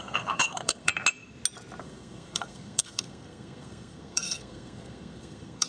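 Metal spoon clinking and scraping against a ceramic bowl while stirring diced tomato and red onion: a quick run of clinks in the first second or so, then scattered single clinks and a short scrape.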